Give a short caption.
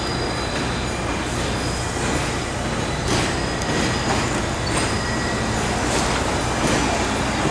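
New York City Subway R62A train moving slowly through a rail yard with vintage cars coupled in: a steady low rumble of wheels on track, with faint high squealing tones.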